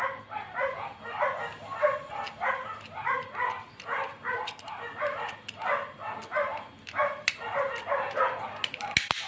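A dog yapping over and over, about three short yaps a second. A few sharp clicks near the end.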